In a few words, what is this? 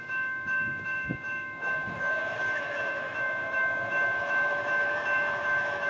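train horn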